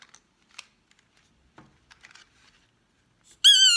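Light plastic clicks as a toy dog's squeaker is handled, then near the end the squeaker bellows (the little squeaky bag) squeezed into one loud squeak that falls in pitch.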